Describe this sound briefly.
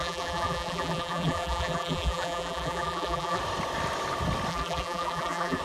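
Wind rumbling in uneven gusts on the microphone over a steady hiss, with a few faint steady high tones and scattered small ticks.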